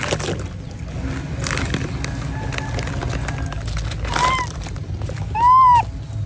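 Plastic snack wrapper crinkling, then a baby monkey gives two high squeals that rise and fall in pitch, the second, about a second after the first, louder and longer.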